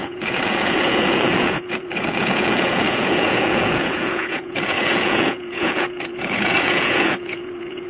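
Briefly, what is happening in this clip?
Wood lathe running with a steady motor hum while a hand-held turning tool cuts the spinning dead-ash bowl blank, a rough scraping noise that comes and goes as the tool is pushed in and lifted off.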